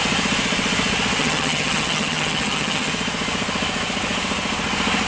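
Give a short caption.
Sawmill band saw running steadily while it rips an acacia log lengthwise.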